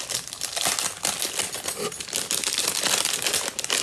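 Packaging crinkling and crackling as it is pulled open by hand, a dense run of irregular crackles.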